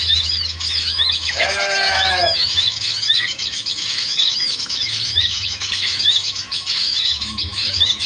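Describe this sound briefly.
Small birds chirping continuously in a dense high twitter, the lure calls of a bird-trapping recording.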